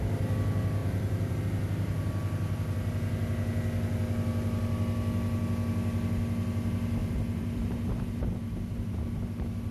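Outboard motor of a fishing boat running steadily at speed, a constant engine hum with water noise from the hull and wake.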